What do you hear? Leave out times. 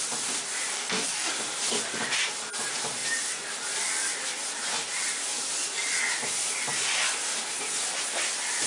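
A cloth rubbing across a whiteboard in repeated wiping strokes, erasing marker writing.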